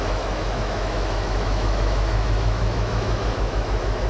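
Class 60 diesel locomotive 60028 approaching slowly at the head of a freight train, its eight-cylinder Mirrlees diesel engine giving a deep, steady drone. From about three seconds in, the sound takes on a regular pulsing beat, roughly five a second.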